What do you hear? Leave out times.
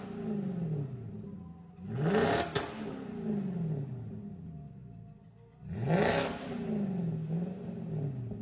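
BMW E60 M5's S85 V10 engine free-revving through an aftermarket valved sports exhaust. It idles.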